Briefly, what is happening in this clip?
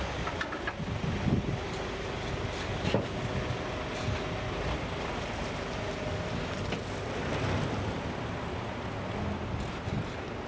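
Isuzu diesel tractor unit's engine running steadily as the truck pulls forward out from under its trailer and drives away, heard as an even, noisy rumble.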